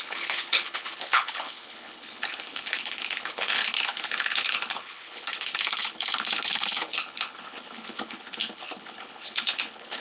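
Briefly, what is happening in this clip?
Cloth and polishing paste rubbed around the inside of a small metal scale pan.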